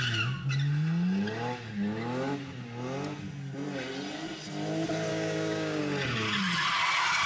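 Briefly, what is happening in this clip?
BMW E30 estate doing a burnout in circles: the engine revs up and down again and again over the screech of the spinning rear tyre.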